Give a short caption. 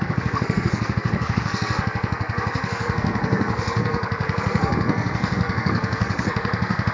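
Wheel Horse garden tractor's engine running steadily with an even, rapid putter.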